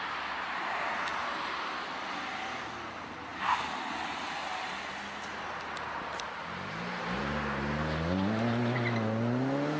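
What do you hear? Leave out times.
Road traffic noise from passing vehicles.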